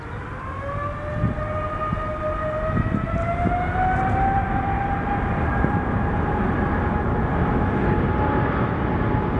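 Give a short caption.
Boeing 777's twin Pratt & Whitney PW4000 turbofans spooling up to takeoff thrust.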